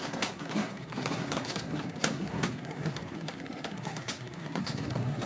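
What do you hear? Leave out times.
Crew boat cabin noise in heavy seas: a constant rumble with dense crackling and clatter, and a few louder low surges as the hull pounds through the waves.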